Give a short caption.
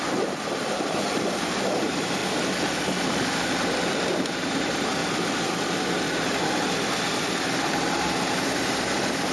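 Wind rushing over a camera mounted behind a motorcycle's windscreen, with the bike's engine running underneath.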